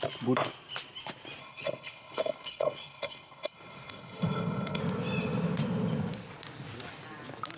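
Stone pestle pounding curry paste in a heavy stone mortar: irregular dull knocks for the first three and a half seconds. Then a quieter stretch of low steady noise with a few sharp crackles from a wood fire.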